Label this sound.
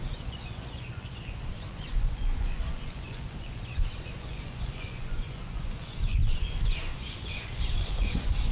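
bird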